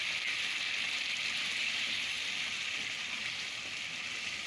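Mutton karahi masala frying in a pan over high heat, a steady sizzle as it is stirred with a spatula, with one light click about half a second in. The yogurt masala is nearly fully fried (bhuna).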